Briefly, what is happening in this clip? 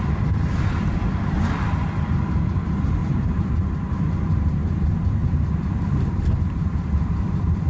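Steady road and engine rumble inside the cabin of a Ford Mondeo TDCi diesel driving along.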